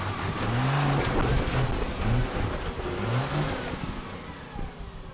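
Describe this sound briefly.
Cummins 6BT turbo-diesel in a lifted Chevy squarebody crawling up a rocky climb, revving in short bursts.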